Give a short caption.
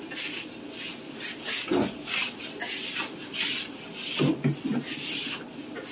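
Flat mop with a cloth pad pushed back and forth over a parquet wood floor.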